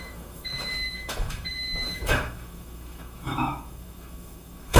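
Microwave oven beeping three times, the end-of-cycle signal that the heating is done, followed by a loud clunk of its door near the end.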